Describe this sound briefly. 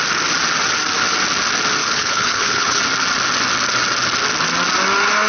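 Formula RP1 single-seater's engine running at steady high revs under heavy wind and road noise in the open cockpit.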